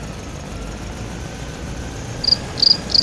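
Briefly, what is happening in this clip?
A cricket chirping.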